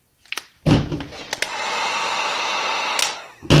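Wagner heat gun blowing for about two seconds, a steady airy hiss with a faint whine. There is a thump about a second in and a louder thump near the end, from handling the tool and trim piece.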